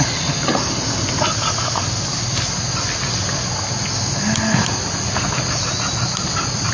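Steady high-pitched drone of insects, with a few faint clicks and rustles in dry leaf litter.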